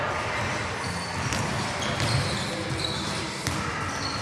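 Basketball bouncing on a hardwood gym floor, with short high sneaker squeaks and players' voices in the background.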